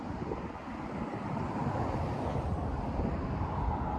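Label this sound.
traffic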